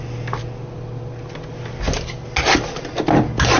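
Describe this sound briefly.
A trading-card box and its wrapped packs being opened and handled by hand: scattered crinkling of wrapper and tearing.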